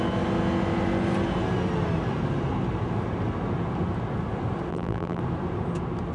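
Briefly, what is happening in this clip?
2012 Subaru Impreza 2.0i Sport's 2.0-litre flat-four engine with a CVT, heard from inside the cabin under a full-throttle launch.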